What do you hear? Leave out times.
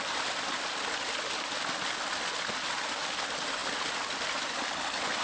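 Steady rush of running water from a small stream falling over rock ledges.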